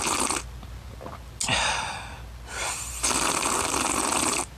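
Sucking a drink through a straw from a lidded plastic cup: two long sucking draws, with a sharp click between them about one and a half seconds in.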